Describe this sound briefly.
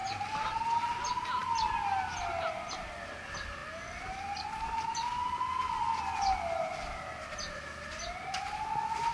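A siren wailing.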